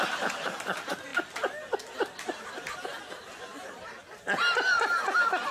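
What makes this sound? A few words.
laughter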